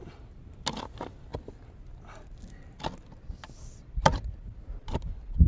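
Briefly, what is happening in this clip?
Steel shovel digging a hole in dry, stony earth.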